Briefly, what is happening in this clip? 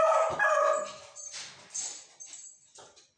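Beagle puppy barking up at food it wants.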